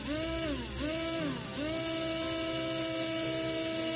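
Small electric motor run from a 12 V adapter, whining as it spins up and winds down three times in quick succession, then running at a steady pitch.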